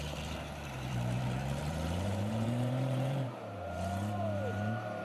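Off-road 4x4's engine revving hard, its pitch climbing for a couple of seconds, then dropping sharply about three and a half seconds in before it picks up again, with a brief higher whine on top near the end.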